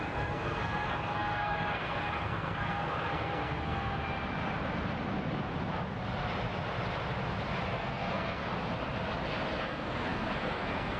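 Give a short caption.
Boeing 787-8's Rolls-Royce Trent 1000 turbofans at takeoff power through the takeoff roll and climb-out.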